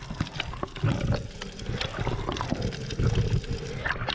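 Underwater sound through a freediver's camera: muffled water rumble with scattered sharp crackling clicks. Near the end comes a cluster of splashes as the camera breaks the surface.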